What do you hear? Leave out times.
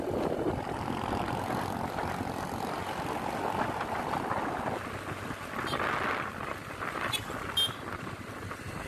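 Motorcycle engine running while riding, with wind rushing over the microphone.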